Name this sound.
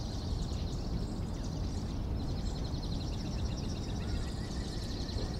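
songbird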